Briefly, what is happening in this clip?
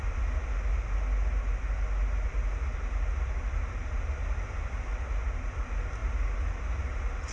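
Steady in-flight noise on a Boeing 737-800 flight deck during approach: a deep rumble under the rush of air, in bumpy air.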